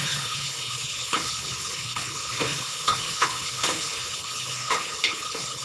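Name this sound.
frying food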